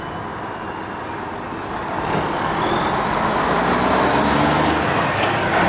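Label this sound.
traffic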